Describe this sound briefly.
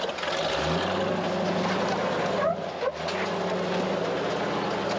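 Off-road truck engine running as the vehicle crawls over rock and gravel, its revs rising and falling repeatedly, heard close up from a body-mounted camera.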